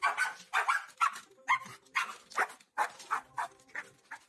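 A dog barking repeatedly, about two barks a second, the barks getting fainter near the end.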